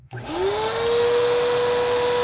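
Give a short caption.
A PowerForce upright bagless vacuum running steadily on carpet with a high motor whine, crackling as it sucks up scattered bits of paper confetti and debris.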